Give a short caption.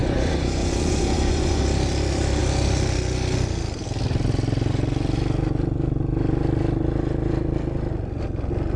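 Four-wheeler (ATV) engine running under way, its pitch rising and falling as the throttle changes.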